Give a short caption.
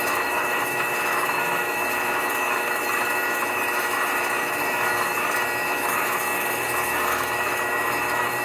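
Grizzly G0768 lathe running steadily, its motor giving a constant whine made of several steady tones.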